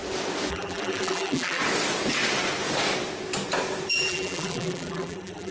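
Sounds at an elevator landing, over a steady hum: a few soft swishing sounds, then two light clicks. About three and a half seconds in comes the loudest sound, a sharp click with a short, high ping, fitting the elevator's call button being pressed.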